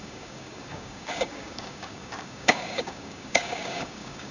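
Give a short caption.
Small plastic line-tensioner bracket being pressed and fitted onto a PVC window frame by hand.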